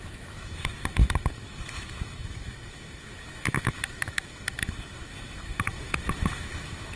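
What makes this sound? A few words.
sailboat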